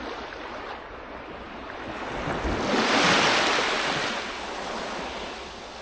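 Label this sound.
sea waves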